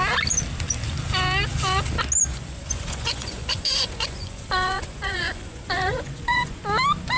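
Baby macaque giving repeated short, high-pitched calls that dip and rise in pitch, in quick runs of two to four.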